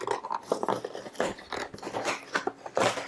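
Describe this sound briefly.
Cardboard packaging being handled and opened: irregular rustling, scraping and light knocks as the accessory box is slid out and its lid lifted.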